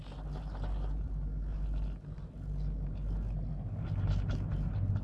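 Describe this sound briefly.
Steady low rumble of a Doppelmayr three-seat chairlift in motion.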